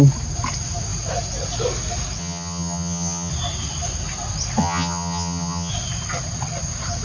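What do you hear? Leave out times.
Steady high-pitched insect chorus with scattered small clicks and rustles.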